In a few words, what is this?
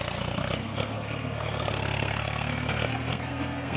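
engine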